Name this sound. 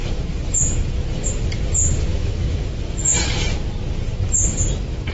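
bird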